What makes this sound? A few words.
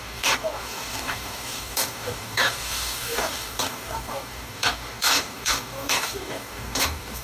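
ladle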